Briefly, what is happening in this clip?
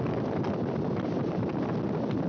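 Electric multiple unit local train running steadily at speed, heard from an open door or window, with wind buffeting the microphone. Its wheels click now and then over the track.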